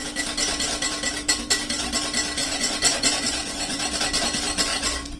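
Wire balloon whisk beating cold double cream by hand in a glass bowl, with quick, even scraping strokes that stop near the end. The cream is close to whipped.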